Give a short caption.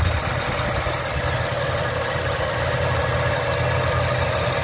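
A 1999 Oldsmobile Cutlass's 3.1-litre V6 idles with a steady low hum.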